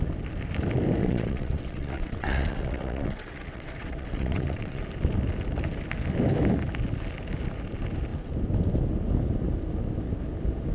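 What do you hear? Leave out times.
Wind rumbling on a GoPro's microphone as a mountain bike rides along a gravel path, with tyre crunch and small rattles from the bike.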